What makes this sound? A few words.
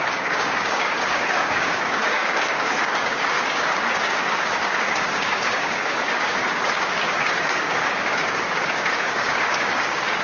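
applause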